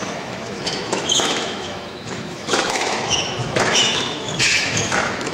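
Squash rally: the ball smacking off racquets and the walls several times, with players' shoes squeaking on the wooden court floor.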